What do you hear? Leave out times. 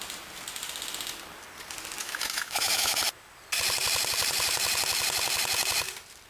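Airsoft rifles firing full-auto bursts, a rapid clattering rattle.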